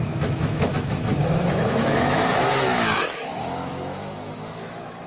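A race-prepped Blazer and a Mustang launching side by side on a drag strip at full throttle, their engines climbing in pitch. About three seconds in the loudness drops off sharply, and the engines fade as the cars pull away down the track.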